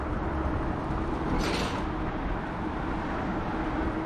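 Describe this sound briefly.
Riding noise from a Lectric XP e-bike under way: steady wind and road rumble with a faint steady hum.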